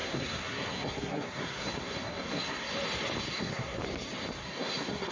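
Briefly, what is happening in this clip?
Jet engines of a Japan Airlines Boeing 767 running at low power as the airliner taxis close by: a steady rushing sound with a constant high whine over it.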